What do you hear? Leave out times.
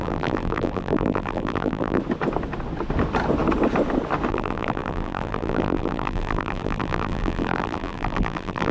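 Fat-tyre e-bike rolling over a rough, rocky dirt trail: a continuous irregular rattle and clatter of the bike jolting over bumps, over steady tyre and trail noise.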